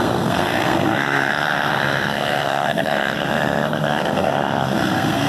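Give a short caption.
Several dirt bike engines revving hard through a muddy water crossing, their pitch rising and falling as the riders work the throttle.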